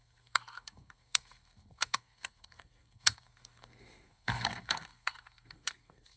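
Cartridges being pressed one at a time into the box magazine of a Browning BAR sporting rifle in .30-06: a run of sharp, irregular metallic clicks, with a denser clatter about four and a half seconds in.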